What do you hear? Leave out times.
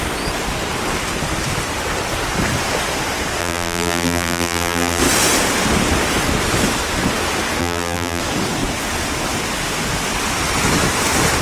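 Choppy sea and breaking surf with wind buffeting the microphone in gusts.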